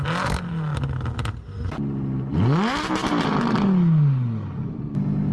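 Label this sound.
car engine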